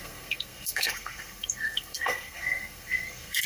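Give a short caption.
A hand sloshing and squeezing through a thin liquid mixture of milk, water, egg white and olive oil in a bowl, with a few irregular small splashes and drips.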